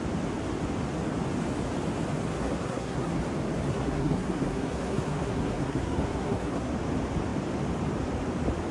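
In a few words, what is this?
ocean waves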